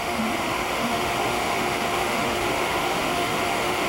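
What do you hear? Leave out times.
Heat gun blowing a steady rush of hot air onto a circuit board to melt the solder under a surface-mount regulator chip.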